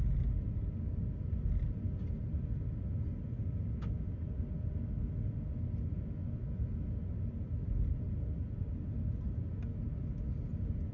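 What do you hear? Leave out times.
Airliner cabin noise while taxiing: a steady low rumble with a faint constant hum and a few small knocks.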